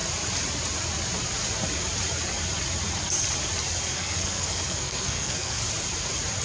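Steady outdoor background noise with a low rumble underneath and a few faint ticks.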